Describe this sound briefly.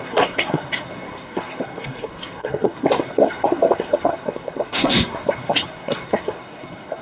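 Pot of water boiling on the stove for lasagna sheets: irregular bubbling and popping.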